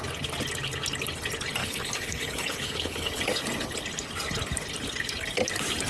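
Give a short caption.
Engine coolant dripping and trickling from the open coolant temperature sensor port, with a few sharp clicks.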